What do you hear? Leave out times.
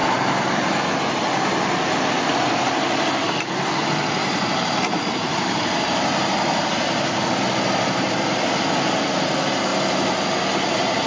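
Diesel engine of a 2003 Mack CH613 tandem-axle day cab tractor running as the truck drives off across the yard and back.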